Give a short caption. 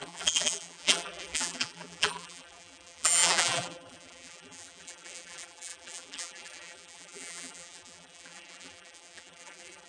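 Small steel parts of a Bosch common rail injector clinking and clattering as they are handled and dropped into a stainless steel tray, with knocks against the metal clamping stand. A few of the knocks ring briefly.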